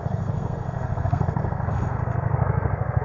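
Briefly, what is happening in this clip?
Chinook tandem-rotor helicopter flying low overhead, its rotors beating rapidly and steadily, growing gradually louder.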